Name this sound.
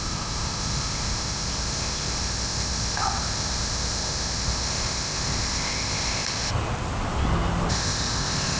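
model airplane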